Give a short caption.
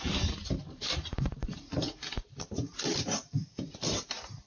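Handling and scuffling noise close to the microphone: irregular knocks, taps and fabric rustling as the camera is carried and brushed against clothing.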